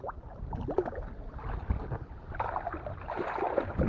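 Water splashing and sloshing as a hooked small tarpon thrashes at the surface in the shallows while being landed, in irregular bursts, busiest in the second half.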